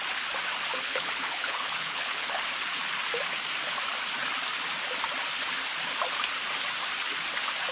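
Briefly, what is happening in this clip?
Small stream flowing: a steady, unbroken rush of running water.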